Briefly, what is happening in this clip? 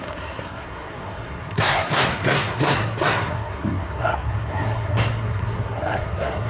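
Hammer striking wood framing.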